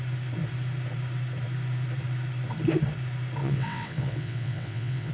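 Prusa Mini 3D printer running as its print head lays down the first layer: a steady low hum with a few brief changes of motor tone as the head moves, and a sharp click near the end.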